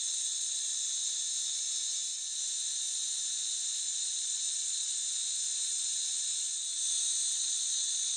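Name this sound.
angle grinder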